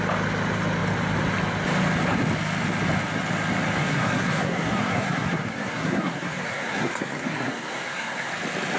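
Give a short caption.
Diesel excavator engines running under work, a steady hum in the first part.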